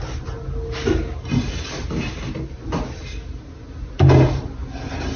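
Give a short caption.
Pine shelf boards knocking and clunking as they are handled on the shelf frame.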